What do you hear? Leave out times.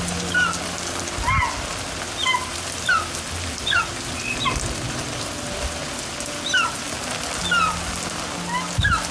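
Steady spray of water showering a perched eagle.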